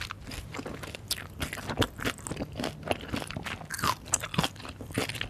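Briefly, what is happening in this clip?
Close-miked chewing of a mouthful of fermented skate, pork and aged kimchi, with many irregular crisp crunches.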